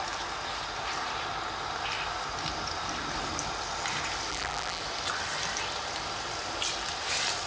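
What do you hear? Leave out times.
Marinated boneless chicken pieces sizzling as they go into hot oil in a non-stick frying pan, with a few knocks and scrapes of a spatula moving them around.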